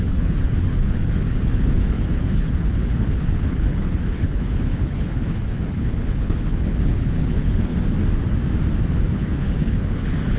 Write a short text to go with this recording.
Recorded with a Zoom H4N and electret microphones placed down a rabbit hole.